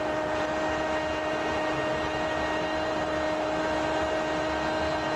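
Brazilian radio football commentator's long goal cry, a 'gooool' held as one unbroken note at a steady pitch for several seconds, over crowd noise.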